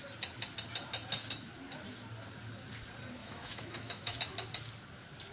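Night insects chirping: two bursts of rapid high clicking, each about a second long, over a faint steady high drone.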